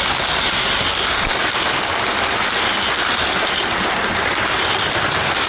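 A Hornby OO-gauge Class 50 model diesel and its coaches running along layout track: a steady running noise with light clicking from the wheels on the rails. The level drops sharply about a second in.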